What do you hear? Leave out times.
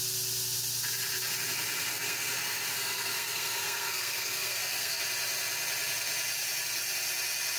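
Grizzly 2x72 belt grinder running steadily with a worn 36-grit belt while an AEB-L stainless steel knife blank is ground on it. The grinding hiss comes in briefly early on.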